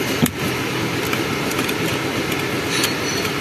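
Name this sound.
electrical connector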